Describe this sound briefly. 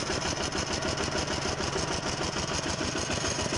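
Single-cylinder diesel engine of a Cambodian kou yun two-wheel tractor running steadily, with a fast, even chugging beat.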